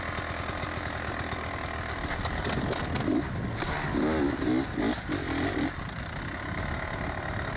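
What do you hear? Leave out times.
Beta 300 two-stroke single-cylinder enduro bike engine running under load while ridden over a dirt track. The pitch rises in several short bursts of throttle along the way.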